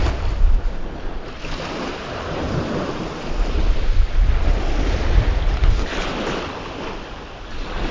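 Small waves breaking and washing up on a sandy beach, coming and going in swells, with wind buffeting the microphone in a low rumble.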